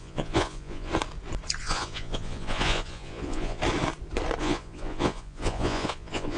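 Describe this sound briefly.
Bites into a frost-coated block of ice and chewing of the ice: a steady, unbroken run of crisp crunches.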